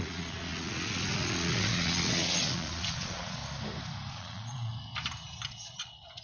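A motor vehicle passing: its engine hum and road noise swell to a peak about two and a half seconds in, then fade away. A few sharp clicks come near the end.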